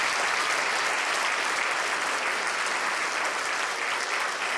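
Audience applauding, steady, easing slightly toward the end.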